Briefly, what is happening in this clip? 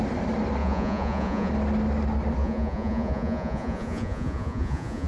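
Motor vehicle engine running nearby amid traffic noise.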